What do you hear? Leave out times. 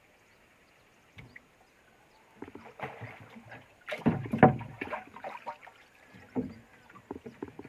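Water splashing and knocks against a wooden boat as a long-handled landing net is worked in the water and hauled aboard.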